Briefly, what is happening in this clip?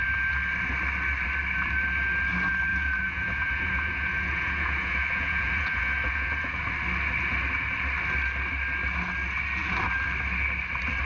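Mach 2 foiling Moth sailing fast on its foils: wind buffeting the boat-mounted camera and water rushing past, with a steady high whistle running through it.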